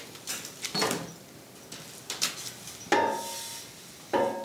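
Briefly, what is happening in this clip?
A hydraulic tank made of 6-inch steel pipe knocking and scraping against a steel press frame as it is shifted and balanced upright. Irregular metal clanks, two of them ringing briefly.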